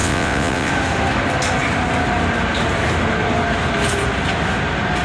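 Toyo Rapid Railway 2000 series electric train running, heard inside the passenger car: a steady rumble of wheels on the rails, with a faint motor whine drifting down in pitch as the train slows toward a station.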